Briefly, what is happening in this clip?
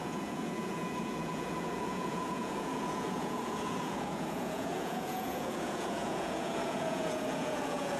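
MARTA rapid-transit train pulling into an underground station and braking to a stop.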